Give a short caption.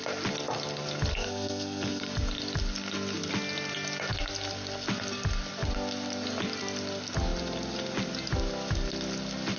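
Fennel seeds and dried red chillies sizzling in hot oil in a nonstick frying pan, stirred with a wooden spatula, with many small crackles and pops throughout.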